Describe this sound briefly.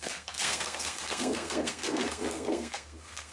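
Cotton de Tulear puppy pawing and chewing at newspaper: repeated crinkling and rustling of paper, with short whimpers and grunts from the puppies in between.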